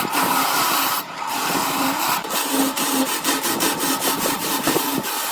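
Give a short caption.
Hand-held turning tool cutting a spinning glued-up wooden vase blank on a wood lathe: a steady scraping hiss of the cut, broken by frequent small ticks, over the lathe running.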